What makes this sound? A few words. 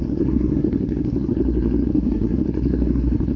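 motorcycle engine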